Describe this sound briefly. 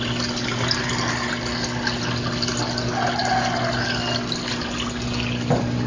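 Water pouring and splashing into an aquarium from a filter return, a steady trickle of small drips and bubbles over a low hum.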